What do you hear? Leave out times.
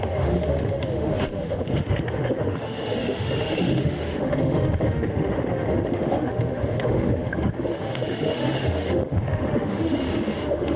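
Scuba regulator breathing heard underwater.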